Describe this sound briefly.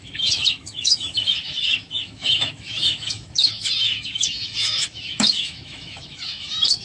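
A flock of small aviary birds chirping together in a dense, continuous chatter.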